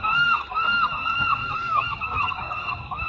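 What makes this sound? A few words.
waterbird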